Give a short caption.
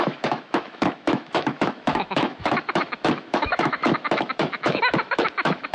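Treadmill running with two cats walking on the belt.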